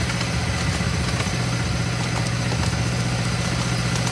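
Miniature railway diesel locomotive's engine running steadily as it hauls the passenger train, a steady low hum.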